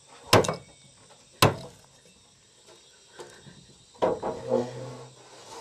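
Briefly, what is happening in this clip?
A hammer nailing corrugated metal roofing sheets.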